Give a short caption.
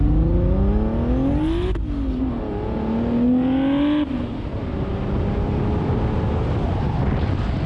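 Drift car engine revving hard, its pitch climbing and dropping again and again as the throttle is worked through the slides.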